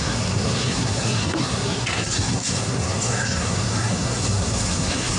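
Outdoor ambience: birds chirping in short calls and small rising and falling whistles over a steady low rumble, with two sharp clicks about one and a half and two and a half seconds in.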